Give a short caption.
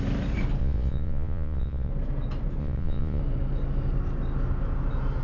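Volvo B7TL double-decker bus's six-cylinder diesel engine and drivetrain heard from the upper deck while on the move.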